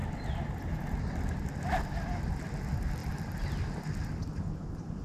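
Wind buffeting the microphone: an uneven low rumble throughout, with a faint wavering tone at the start and a brief click about two seconds in.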